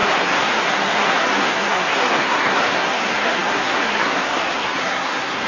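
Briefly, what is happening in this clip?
Holme Force, a small woodland waterfall, with water rushing and splashing steadily down over rocks.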